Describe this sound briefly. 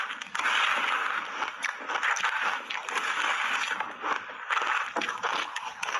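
Close-up crunching of crunchy shaved ice being chewed, coated in matcha and milk powder. It comes as a dense run of crackling crunches in waves, with small sharp cracks throughout.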